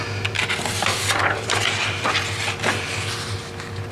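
Sheets of printmaking paper and a torn paper mask being handled and moved: scattered light rustles and taps over a steady low hum.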